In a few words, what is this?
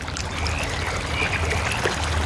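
frogs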